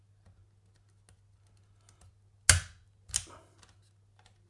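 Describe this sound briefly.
Spring-loaded punch-down tool seating Cat6 wires into the slots of an RJ45 keystone module.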